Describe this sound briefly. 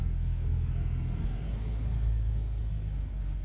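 Car engine and tyre noise heard from inside a moving car: a steady low rumble.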